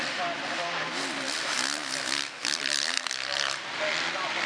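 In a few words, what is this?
motorcycle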